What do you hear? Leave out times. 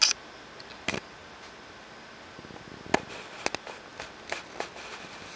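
Paper envelope being opened and a photo pulled out and handled: irregular rustling, scraping and small clicks of paper.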